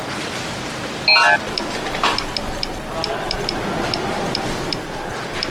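A short, bright multi-note chime from a smartphone about a second in, the loudest sound here, followed by about a dozen light, irregularly spaced keyboard click sounds as a message is typed on the phone's touchscreen.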